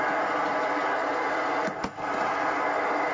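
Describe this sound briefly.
A few widely spaced blows of a hand hammer on glowing hot steel held in tongs on the anvil, under a steady loud rushing noise.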